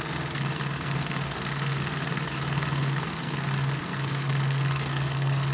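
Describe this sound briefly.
Two vertical Bing toy steam engines running steadily, with a constant hum. They are driving model workshop tools through thin belts, which are there as a load to slow them.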